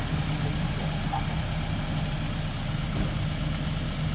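Diesel engine idling steadily, a low even rumble, with a faint click near the end.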